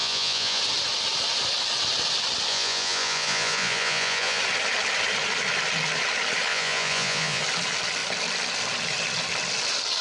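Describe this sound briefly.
Marinated chicken leg pieces deep-frying in hot oil in an iron kadai: loud, steady sizzling of the oil bubbling around the wet batter.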